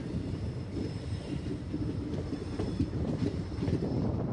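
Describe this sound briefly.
Indian Railways Self Propelled Accident Relief Medical Van running along the track: a steady loud rumble with scattered wheel knocks and a thin, steady high squeal from the wheels.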